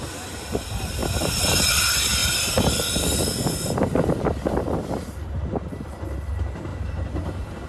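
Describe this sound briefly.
Metra commuter train passing close alongside a station platform.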